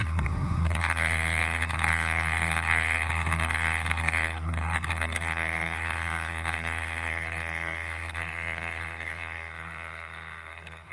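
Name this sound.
aircraft engine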